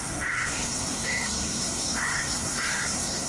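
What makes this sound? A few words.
bird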